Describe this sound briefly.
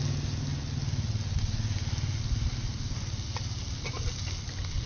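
Egg omelette sizzling steadily in a stainless steel pan. A metal spatula scrapes and taps against the pan as the omelette is turned.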